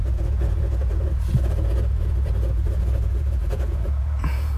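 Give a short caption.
Pen scribbling faintly on a paper notepad over a steady low hum.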